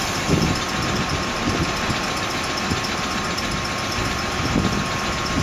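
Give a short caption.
Ohmi Railway 220-series electric railcar shunting slowly with hopper wagons: a steady whine from the railcar over a low rumble that swells and fades.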